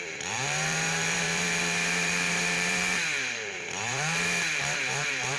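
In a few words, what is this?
chainsaw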